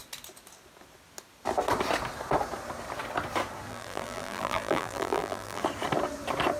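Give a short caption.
Toy packaging being handled and pulled apart: cardboard and plastic crinkling and rustling with scattered small clicks.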